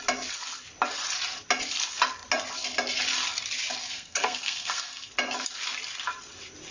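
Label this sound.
frying pan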